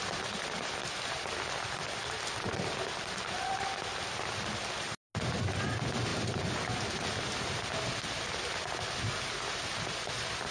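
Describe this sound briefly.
Heavy rain falling, a dense hiss of countless drops pattering close by, with a low rumble now and then. The sound cuts out briefly several times.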